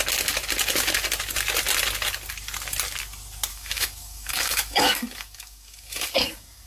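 Foil spice packet of Shan Sindhi biryani masala crinkling as the powder is spooned out of it, then three loud coughs about a second or two apart, the last the loudest, set off by breathing in the chilli-laden spice.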